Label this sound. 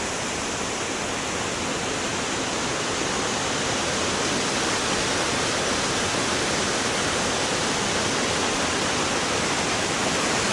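river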